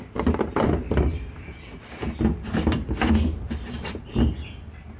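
Hard plastic clicks, knocks and rustling as the screw cap of a plastic laundry-liquid bottle is twisted off and handled, a string of irregular sharp taps with the loudest about half a second in and around the middle.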